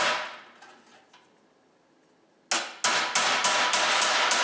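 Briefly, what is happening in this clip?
Hammer striking a sheet-steel panel held over the edge of a steel workbench, bending it into a flange. A few single blows come first.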